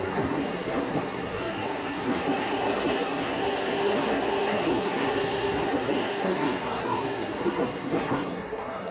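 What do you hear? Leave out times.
JR East E233-3000 series electric multiple unit pulling out and gathering speed.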